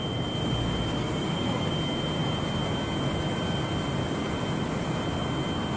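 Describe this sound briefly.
Skoda W 200 HB CNC ram-type floor borer milling a metal block.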